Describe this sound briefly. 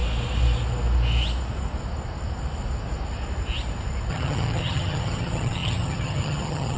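Insects trilling in a steady, high, fine pulse, with scattered short chirps. Under them a low rumble on the microphone slowly fades.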